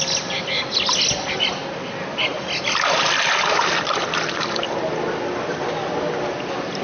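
Pond water splashing as a hand net is worked through the shallows: choppy little splashes at first, then a bigger splash about three seconds in that dies away over the next two seconds. Faint bird chirps sound behind.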